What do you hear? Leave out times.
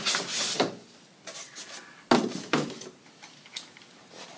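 Foam packing inserts and cardboard rubbing and scraping as an iMac is pulled out of its box, in several noisy stretches with three sharp knocks.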